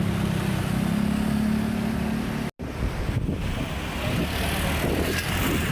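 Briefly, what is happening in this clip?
Street traffic: small motor scooter engines running and passing close by, their pitch dipping and rising as they go past.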